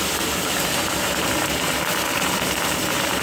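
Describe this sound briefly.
Red amaranth leaves sizzling as they fry in a metal karahi, a steady hiss.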